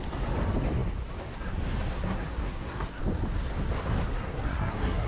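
Wind rushing over the microphone of a skier's body-worn camera during a downhill run, a loud, uneven low rumble that surges and eases, mixed with the hiss of skis sliding over snow.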